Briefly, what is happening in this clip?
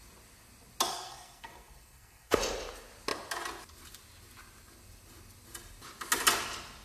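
Open-end wrench and metal brake lines clicking and knocking as the flare-nut fittings are loosened and the lines pulled off an ABS unit.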